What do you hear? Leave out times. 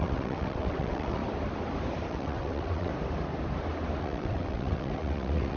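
Steady rushing noise of wind and sea on a ship's open deck.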